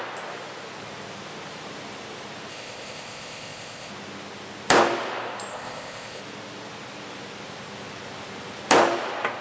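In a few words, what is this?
pistol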